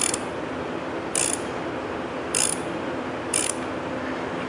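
Ratchet wrench clicking in four short strokes about a second apart, tightening a hold-down clamp nut.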